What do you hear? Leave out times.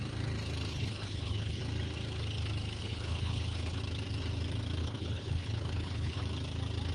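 Outrigger pump boat's engine running steadily under way, with the hiss of spray and waves breaking against the hull and outrigger.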